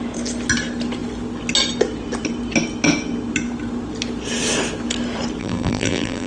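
Metal forks clicking and scraping against plates at scattered moments, over a faint steady low hum.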